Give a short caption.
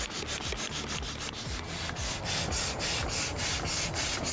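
Hand air pump worked in fast, even strokes, each stroke a short rush of air, pumping up a PVC inflatable boat's air chambers.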